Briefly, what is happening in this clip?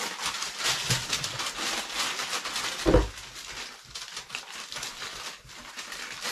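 Paper rustling and crinkling without a break as a litter of puppies tumbles about on it and tears at it. There are occasional soft thumps.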